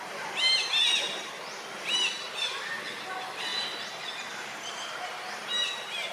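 Short, high-pitched chirping calls, each rising then falling, several in quick succession with the loudest pair about half a second in, over a faint steady background hiss.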